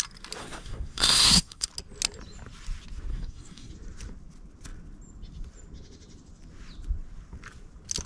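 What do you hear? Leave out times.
Metal clicks and short scrapes of via ferrata lanyard carabiners being clipped, unclipped and slid along the steel safety cable, with loose gear jangling. They come irregularly, in small clusters.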